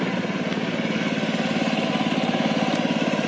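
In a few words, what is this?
power tiller engine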